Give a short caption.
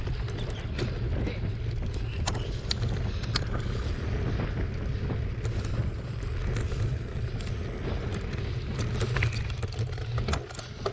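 A mountain bike ridden fast over a rough, stony dirt trail, heard through a handlebar-mounted action camera: a steady rumble of wind buffeting the microphone, with a constant stream of clicks, knocks and rattles from the bike and tyres over stones.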